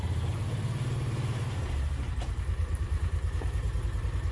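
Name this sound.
UTV engine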